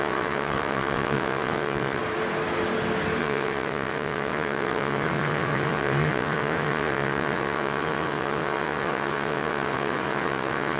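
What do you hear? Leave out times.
Mobile crane's engine running steadily at a constant speed, a continuous hum with a few unchanging tones, over general street noise.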